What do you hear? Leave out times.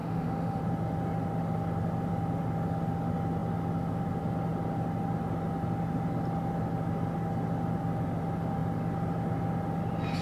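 Steady low hum with a thin, constant higher tone inside a car's cabin, unchanging throughout.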